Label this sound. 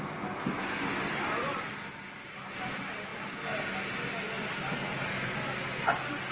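batasa machine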